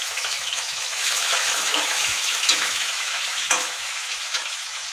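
Chopped onions sizzling as they hit hot oil in an aluminium kadhai, a loud frying hiss that starts at once, then eases somewhat over the last couple of seconds. A couple of sharp metal clinks about halfway through.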